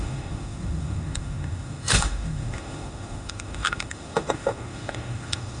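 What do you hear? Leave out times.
Mechanical clicks from handling a Benjamin Marauder semi-automatic .22 PCP air rifle.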